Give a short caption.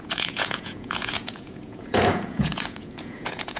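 Foil wrapper of a Pokémon Gym Challenge booster pack crinkling and crackling as it is snipped with scissors and pulled open by hand.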